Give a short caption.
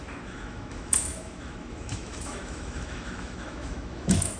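Short metallic jingles from a kitten's play toy, four of them, as kittens chase and leap about.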